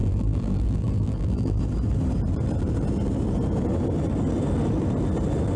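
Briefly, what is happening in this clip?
Inside the cabin of an MD-82 on its landing roll.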